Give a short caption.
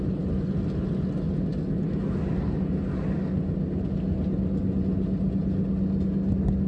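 Car driving at steady road speed, heard from inside its cabin: an even engine and tyre drone with a constant low hum.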